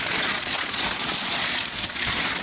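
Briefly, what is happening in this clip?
Crinkling and rustling of wrapping material being handled, an uneven run of small crackles throughout.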